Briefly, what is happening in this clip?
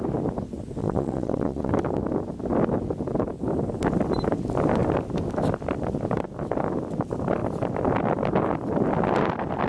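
Wind buffeting the camera microphone.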